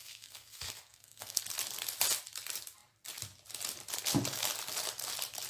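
Plastic packaging crinkling and rustling as it is handled and opened, with a short pause about three seconds in.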